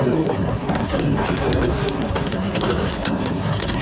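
Wrapping paper rustling and crinkling in short sharp bursts as it is folded and creased by hand around a gift box.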